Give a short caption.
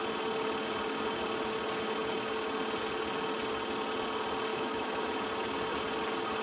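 Film projector running: a steady mechanical whirr with a constant mid-pitched hum.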